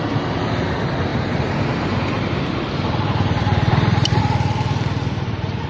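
Road traffic: a passing vehicle's engine swells to its loudest about two-thirds of the way through, then fades. There is a single sharp click near the loudest point.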